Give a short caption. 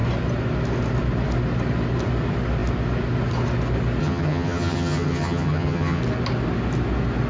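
A steady low machine hum, with a few faint light clicks.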